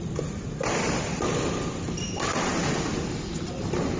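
Badminton rackets hitting a shuttlecock in a rally: three sharp hits, about a second in, half a second later, and again past the middle, each ringing on in the hall's echo. A short high squeak comes just before the third hit.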